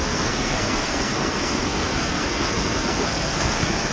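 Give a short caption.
Steady, even rush of river water running over shallow rocks and a logjam.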